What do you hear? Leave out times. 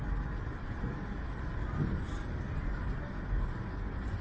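CRRC/Bombardier Innovia Monorail 300 train running steadily between stations: an even rumble from its rubber tyres and drive on the concrete guideway.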